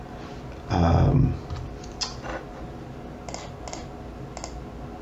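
A handful of separate, sharp computer keyboard and mouse clicks, irregularly spaced, as a component is searched for and picked from a software menu. A brief murmur of a man's voice comes about a second in.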